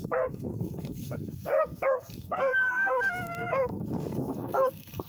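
Rabbit hounds barking: a string of short yelping barks, then one longer drawn-out bawl about two and a half seconds in, then a few more barks.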